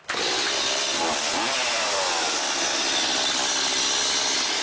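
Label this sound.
chainsaw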